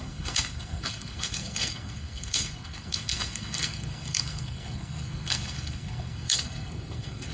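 Open fire crackling, with sharp irregular pops and snaps every second or so over a low steady rumble.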